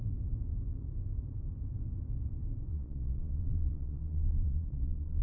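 Steady low rumble of road and engine noise inside a moving car, picked up by a dashboard camera, with a few sharp knocks near the end.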